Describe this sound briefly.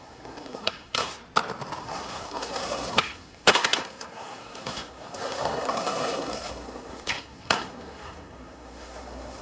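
Skateboard wheels rolling over concrete, broken by repeated sharp clacks of the board hitting the ground.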